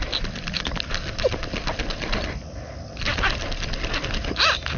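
Baitcasting reel clicking repeatedly as its handle is cranked to reel in a hooked bass.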